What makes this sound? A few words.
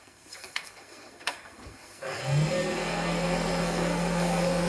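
rotary tool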